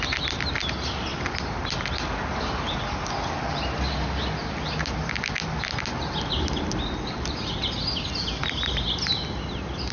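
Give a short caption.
Gray squirrel gnawing corn kernels: irregular sharp crunching clicks in scattered clusters. Faint bird chirps and a low steady background rumble lie underneath.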